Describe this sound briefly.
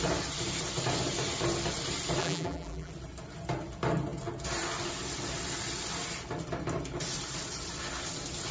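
Warm tap water running from a faucet into a stainless-steel utility sink, splashing over an outboard carburetor body held in the stream to rinse off water-soluble carb cleaner.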